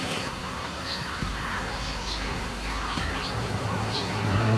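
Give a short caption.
Small birds chirping at intervals, short high calls scattered through, over a low steady hum.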